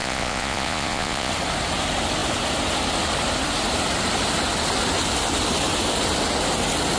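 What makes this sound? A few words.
stream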